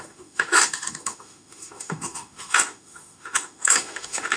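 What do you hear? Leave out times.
Irregular clicks and light metallic clinks of hands working a VIVO monitor arm's metal desk clamp and mounting plate.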